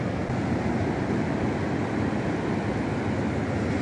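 Ocean surf breaking on a sandy beach: a steady, even rush of waves.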